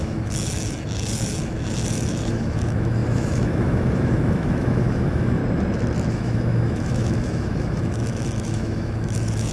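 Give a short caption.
Electric RC model airplane's motor and propeller running steadily in flight, recorded onboard with air rushing over the microphone.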